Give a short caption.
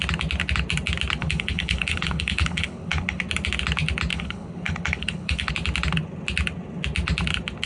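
Typing on a GEONWORKS F1-8X V2 mechanical keyboard with Sarokeys BCP switches, an aluminium plate with plate foam, lubed screw-in stabilisers and GMK Apollo keycaps.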